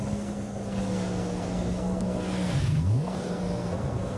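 Jet ski engine running at a steady pitch, with water and wind rushing past. About three seconds in, the engine note dips sharply and climbs back, with a brief surge of rushing water noise.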